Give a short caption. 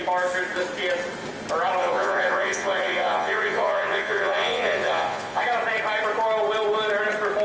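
Speech: a man talking steadily in an interview on a handheld microphone, with only brief pauses.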